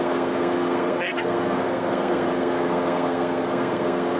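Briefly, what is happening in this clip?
Steady drone of a light aircraft's piston engine and propeller, heard from inside the cabin, with a strong even hum of several fixed pitches.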